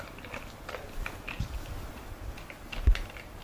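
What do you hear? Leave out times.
Corgi puppy working at a spiky rubber treat toy on a hard floor, mouthing it and moving it about: scattered small clicks and taps.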